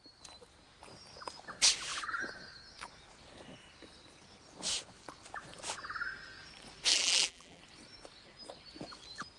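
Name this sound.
animal call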